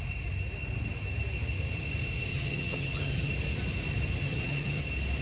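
Steady outdoor background: a constant low rumble under a thin, unbroken high-pitched tone, with no distinct calls or knocks.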